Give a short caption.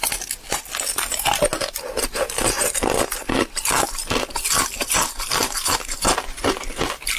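Hard clear ice being bitten and crunched between the teeth: a dense, continuous run of sharp cracks and crunches.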